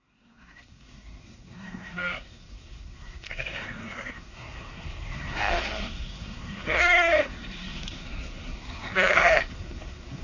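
Sheep bleating: a series of separate wavering calls, about one every one to two seconds, fading in from silence and growing louder.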